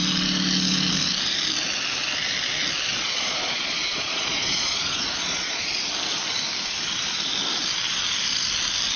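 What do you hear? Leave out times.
Compressed-air spray gun hissing steadily as it sprays underbody coating.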